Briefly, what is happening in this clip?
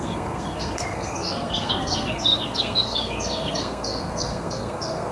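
Songbirds singing in several long runs of quick, high chirps over a steady background hiss.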